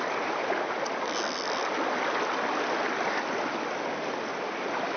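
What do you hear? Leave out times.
Fast-flowing river running steadily over a stony bed, a broad even rush of water.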